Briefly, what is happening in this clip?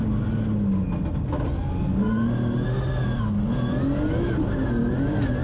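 BMW rally car's engine heard from inside the cabin, revving up and down through the stage with a constant low rumble underneath.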